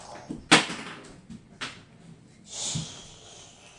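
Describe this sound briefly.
Small plastic toys being handled: a few sharp clicks.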